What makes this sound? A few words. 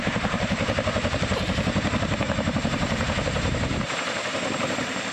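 helicopter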